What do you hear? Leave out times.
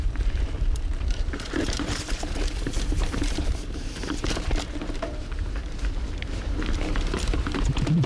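Mountain bike riding down a rough forest singletrack: knobby tyres rolling and crunching over dirt, dry leaves and roots, with the bike rattling and knocking over bumps and wind rumbling on the microphone.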